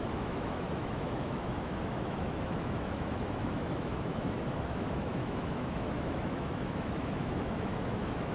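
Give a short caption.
Fast mountain stream rushing over rocks in white-water rapids close by: a loud, steady rush of water that does not let up.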